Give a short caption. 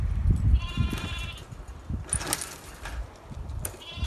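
Sheep bleating: two short, wavering bleats.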